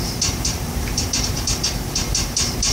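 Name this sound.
clicking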